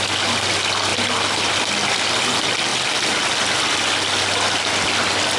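Water trickling and splashing steadily down a backyard pond's rock waterfall.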